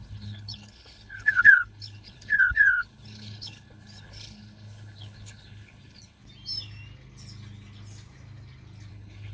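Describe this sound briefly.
Blue jay calling.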